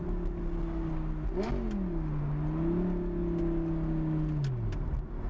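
Audi R8's 5.2 FSI V10 through a catless Fabspeed valved exhaust, heard from inside the cabin at low revs. A quick blip of revs with a click comes about one and a half seconds in, then the engine runs steadily before the revs fall away to idle near the end.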